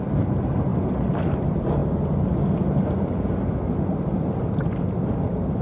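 Steady low drone of a ship's diesel engine heard across the water, over a light hiss of wind and water.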